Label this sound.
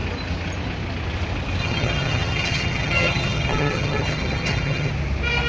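traffic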